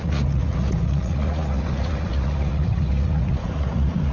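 Steady low drone of idling Suzuki outboard motors, with water sloshing against the boat's hull.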